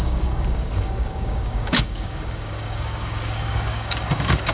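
Car engine idling, heard from inside the cabin, with one sharp click about two seconds in and a few lighter clicks near the end as the driver's door latch is worked open.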